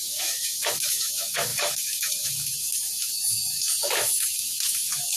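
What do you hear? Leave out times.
Cumin seeds roasting in a little oil in a non-stick pan, stirred with a wooden spatula: scattered small clicks and light scrapes.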